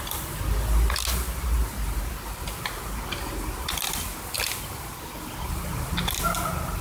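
A handful of short, sharp light clicks at irregular intervals over a low rumble of wind on the microphone.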